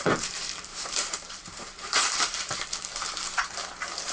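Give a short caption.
A sealed box of 2019 Origins football cards and its packs being opened by hand: wrappers tearing and crinkling, with scattered sharp clicks and taps as the packs and cards are handled.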